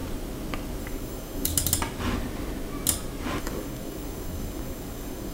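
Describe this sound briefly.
Computer mouse clicking.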